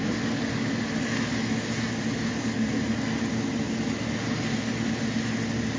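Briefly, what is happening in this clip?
A steady machine hum holding one low tone, over the faint sizzle of broad beans, mushrooms and green chilies cooking in a wok.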